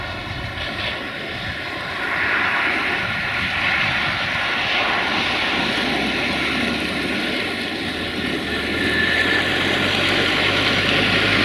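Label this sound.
freight train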